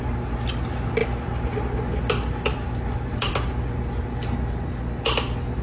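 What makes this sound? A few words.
spoon and jar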